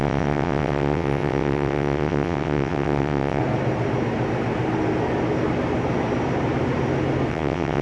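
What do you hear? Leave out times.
Steady engine-room noise of running marine diesel generator engines: a loud, unbroken low drone with a constant hum, unchanging throughout.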